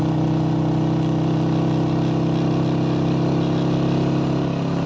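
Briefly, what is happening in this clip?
Small motorcycle engine running at a steady cruising pace while being ridden, with a constant pitched engine note.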